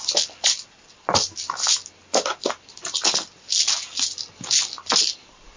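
Cat teaser wand's ribbon streamers being whipped and dragged across foam floor mats: a quick irregular run of rustling swishes that stops about five and a half seconds in.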